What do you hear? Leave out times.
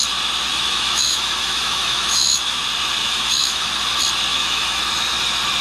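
WW2-era tool and cutter grinder running steadily with a motor hum and whine.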